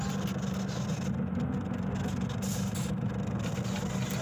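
A steady engine hum, like a motor idling, runs unchanged throughout, with faint crackly rustling over it.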